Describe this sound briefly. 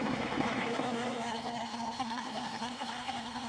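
Metal lathe taking a plunge cut into a spinning metal bar, the cutting tool screeching and chattering in a steady ringing whine over the lathe motor's hum. The chatter, which leaves chatter marks, comes from the wide radius of the cut.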